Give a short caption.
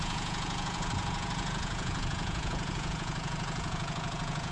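A Foton light truck's engine idling steadily.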